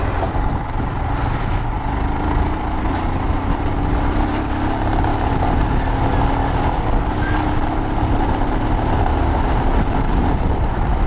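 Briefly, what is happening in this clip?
Motorcycle engine running steadily while riding, its note drifting slowly up and down, under a heavy, steady rumble of wind on the microphone.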